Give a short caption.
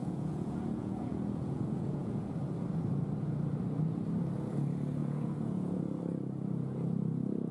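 Busy road traffic at close range: cars, motorbikes and a bus passing with their engines running, a steady low rumble throughout.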